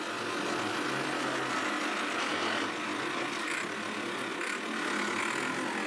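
Plastic toy tractor being pushed along a sandy mat, its wheels and gearing giving a steady, rough grinding whirr.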